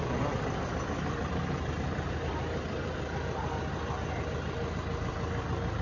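Kubota M6040SU tractor's four-cylinder diesel engine idling steadily.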